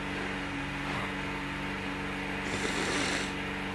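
A crying woman sniffling: one long noisy breath in through the nose about three seconds in, over a faint steady electrical hum.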